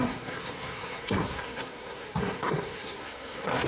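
Slow footsteps on a stone floor, about one step a second, echoing in a narrow stone passage.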